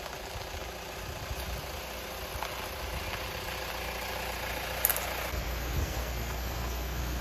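Kia Sportage SUV driving slowly past at low speed: engine running and tyres rolling, the low rumble growing louder as the car comes close and goes by.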